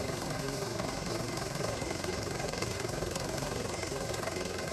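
Small 196cc, 3 hp air-cooled single-cylinder diesel engine running steadily at a constant speed, driving the generator of a diesel-electric golf cart as it moves off.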